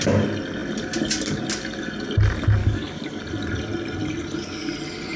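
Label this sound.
sink drain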